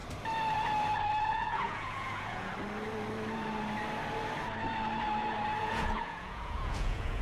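Tyres of an old open jeep screeching as it skids and pulls away, in two long squeals over a low engine rumble.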